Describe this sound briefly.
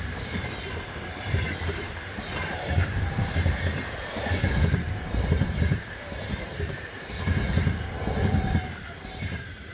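ChS7 electric locomotive and its passenger coaches passing at speed.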